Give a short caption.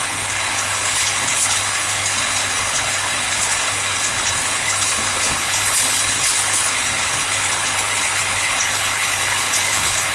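Steady hiss with a low hum from a vacuum pump drawing down a bagged carbon-fibre layup, with scattered light crackles of the plastic bagging film as it is pressed down by hand.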